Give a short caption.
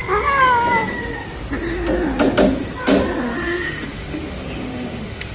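Cats mating: a wavering, yowling caterwaul with a few higher, falling meows, from a breeding pair with the female in heat.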